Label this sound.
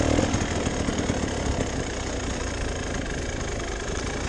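dirt bike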